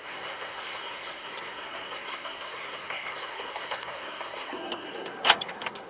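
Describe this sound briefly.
Steady road noise inside a moving car.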